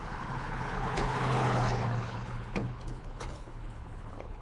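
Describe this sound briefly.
A car passing on the road.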